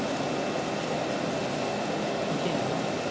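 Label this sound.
CNC router spindle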